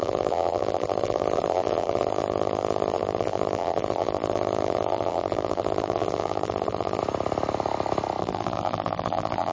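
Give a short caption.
Vintage Lombard 68cc chainsaw's two-stroke engine idling unattended.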